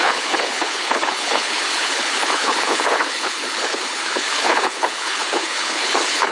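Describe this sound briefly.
Steady rushing noise of a motor yacht running at speed on open sea: wind and churning wake water.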